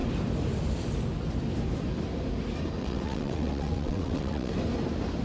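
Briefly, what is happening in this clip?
A mixed freight train of covered hoppers, tank cars and flatcars rolling past, its steel wheels on the rails making a steady, loud rumble.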